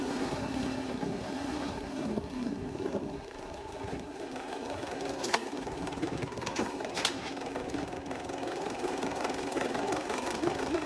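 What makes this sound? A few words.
tractor engine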